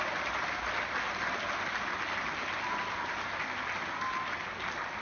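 Audience applauding loudly, a dense even clatter of many hands clapping, with a few voices calling out over it; the applause eases slightly toward the end.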